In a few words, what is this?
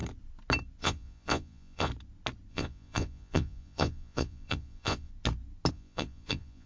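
kinetic sand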